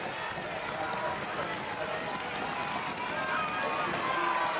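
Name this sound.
crowd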